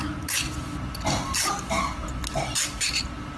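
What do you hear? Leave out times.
Flat metal hand file rasping against a steel wire fishing leader held in pliers.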